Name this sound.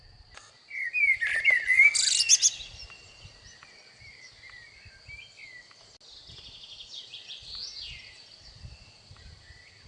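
birds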